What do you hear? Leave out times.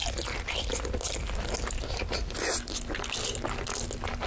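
Close-miked ASMR mouth sounds of biting into and chewing a peeled hard-boiled egg: a steady run of short, sharp, moist clicks, a few of them louder.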